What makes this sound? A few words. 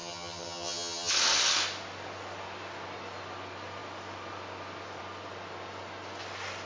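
arc welder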